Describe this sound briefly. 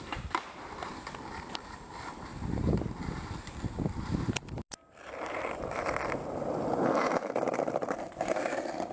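Skateboard wheels rolling on asphalt, broken by sharp clacks of the tail popping and the board landing on ollies.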